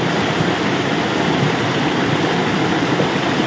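Steady rush of a shallow stream and a small waterfall, running water with no break or change.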